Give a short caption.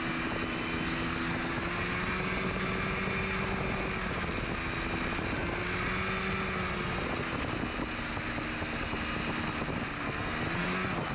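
Go-kart's Yamaha Phazer 480cc two-stroke twin snowmobile engine running under load at road speed, its pitch rising and falling with the throttle, with wind rushing over the open kart.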